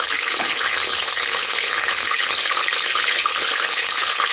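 Whole spices (bay leaves, cloves, cinnamon, cardamom) sizzling in hot oil in a pressure cooker: a steady frying hiss with small pops.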